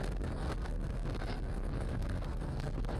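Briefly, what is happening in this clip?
Car tyres running on a gravel road at about 60 km/h, heard from inside the cabin: a loud, steady rumble with many small clicks of loose stones.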